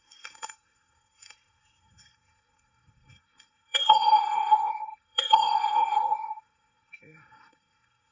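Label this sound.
ding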